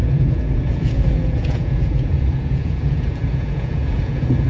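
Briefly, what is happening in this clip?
A car driving along a street, heard from inside.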